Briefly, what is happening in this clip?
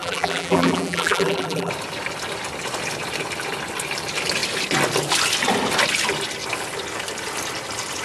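Water from a garden hose pouring and splashing into a tank of hot, soapy water, topping it off.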